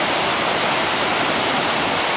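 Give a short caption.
Waterfall running steadily: a constant, even rush of falling water with no change in level.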